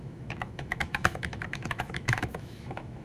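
Computer keyboard typing: a quick run of faint keystrokes from about half a second in until about three seconds, then two more clicks near the end.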